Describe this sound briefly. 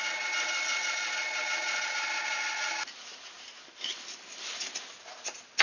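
Abrasive rubbing on a wooden hammer handle.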